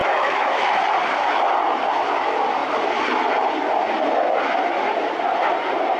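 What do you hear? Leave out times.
Kawasaki T-4 jet trainers' twin turbofan engines at takeoff power.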